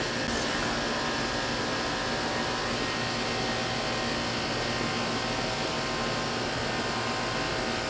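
Carrier Infinity Series air conditioner's outdoor condensing unit running steadily, its compressor and condenser fan making an even whirring noise with a few steady humming tones.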